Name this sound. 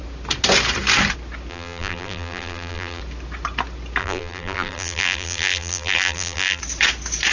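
knife chopping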